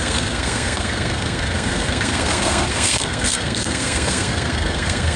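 Black cab taxi's engine idling steadily with a low rumble, with a few short clicks a little past halfway through.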